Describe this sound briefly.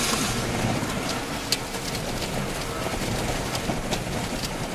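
Wind buffeting the microphone with steady rain noise during a tornado-producing storm, with a few scattered sharp ticks.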